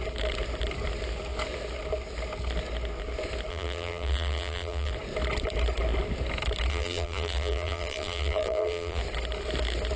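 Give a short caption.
Felt Edict Elite mountain bike ridden over a muddy, rutted woodland trail, picked up by a GoPro action camera: a steady rumble of wind and tyres on the ground, broken by frequent knocks and rattles as the bike hits bumps.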